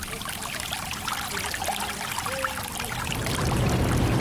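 Water trickling and splashing, fading up from quiet. A low hum comes in about three and a half seconds in and grows louder.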